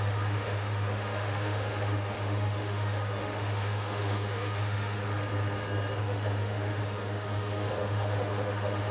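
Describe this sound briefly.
Aerospatiale AS332L1 Super Puma helicopter running on the ground with its rotor turning: a steady low drone from the rotors under the high, even whine of its twin Turbomeca Makila turboshaft engines.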